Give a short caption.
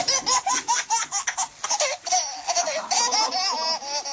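High-pitched, hearty laughter.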